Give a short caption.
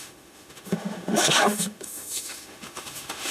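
X-ACTO paper trimmer cutting sheets, five sharp cutting strokes at irregular intervals, with fainter rustling of paper being lined up and flipped between cuts.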